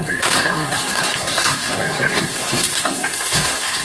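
Murmur of voices in a small room with light clatter of plates and serving utensils: one sharp, loud clink about half a second in, then a few fainter clicks.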